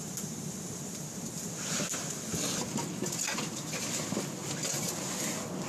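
Open wood fire crackling, with sharp irregular pops and snaps over a steady hiss; two louder pops come about one and a half and four and a half seconds in.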